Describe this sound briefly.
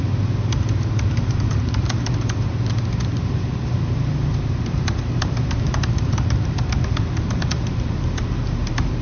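Typing on a laptop keyboard: a steady, irregular patter of key clicks over a steady low hum.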